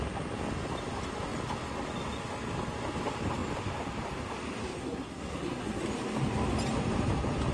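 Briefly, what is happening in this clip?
Crawler bulldozer's diesel engine running steadily under load, with the rhythmic metallic clatter of its steel tracks.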